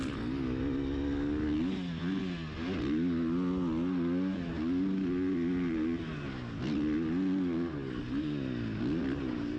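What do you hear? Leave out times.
Husqvarna FC450's 450 cc single-cylinder four-stroke engine, heard from the rider's helmet camera, revving hard and backing off over and over as the bike accelerates, shifts and slows for corners on a motocross track.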